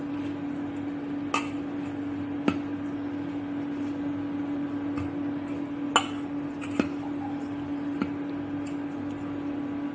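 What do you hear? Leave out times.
Light, irregular clinks and taps on a stainless steel bowl, about six in all, as small balls of stiff dough are pinched off and dropped by hand, over a steady low hum.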